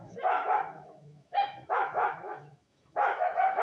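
A dog barking repeatedly, short barks about once a second.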